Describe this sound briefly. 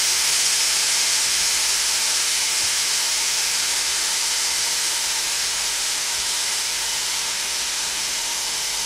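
Thick beef steaks sizzling on a hot grill grate: a steady, high hiss of searing meat that slowly fades.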